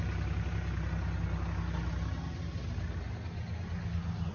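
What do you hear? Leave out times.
A farm tractor's diesel engine works steadily under load as it hauls a paddy-laden trolley up onto the road.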